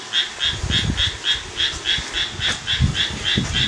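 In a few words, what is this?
frog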